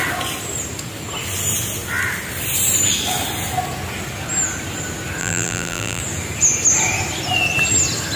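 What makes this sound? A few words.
bird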